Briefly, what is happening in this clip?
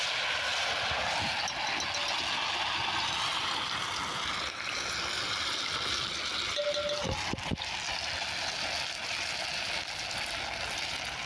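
Batter frying in hot oil in a wide aluminium kadai.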